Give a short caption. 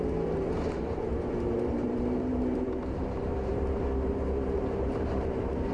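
Kuala Lumpur Monorail train running along its elevated guideway, heard from inside the front of the car: a steady running noise with a whine that rises and falls in pitch as the train's speed changes.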